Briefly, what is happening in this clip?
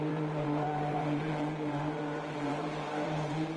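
Dodge Ram heavy-duty pickup's diesel engine pulling a weight-transfer sled at full load.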